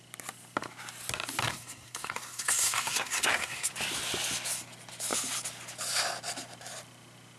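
A paper book page being turned close to the microphone: irregular rustling and crackling of paper with sharp little clicks. It starts about half a second in and stops well before the end.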